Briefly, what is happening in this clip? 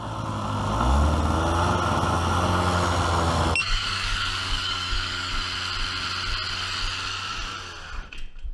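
Two-stroke motorized-bicycle kit engine running and revving in several short clips joined by abrupt cuts.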